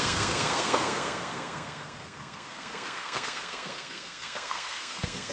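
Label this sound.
ocean waves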